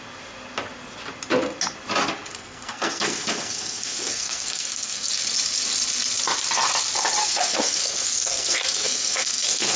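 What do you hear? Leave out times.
Butter melting and sizzling in a nonstick frying pan.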